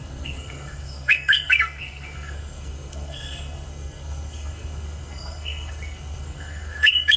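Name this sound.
bulbul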